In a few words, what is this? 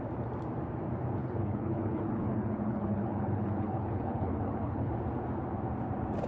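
background rumble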